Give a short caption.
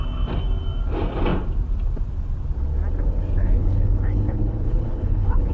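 Road and engine noise of a car driving at highway speed, heard from inside the cabin through a dashcam microphone.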